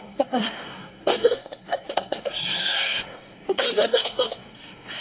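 A Siamese kitten meowing: one meow trails off at the start and a longer one comes about two and a half seconds in. A woman laughs in short bursts as the kitten play-fights with her hand.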